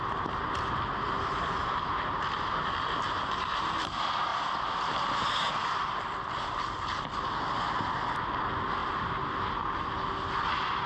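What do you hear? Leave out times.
Ice hockey rink ambience.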